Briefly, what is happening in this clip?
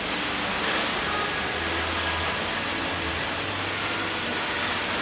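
A car engine idling steadily: a low hum that swells and fades a little, under a constant hiss.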